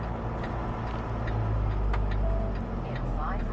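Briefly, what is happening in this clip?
Semi truck's diesel engine running, heard from inside the cab as the truck rolls slowly.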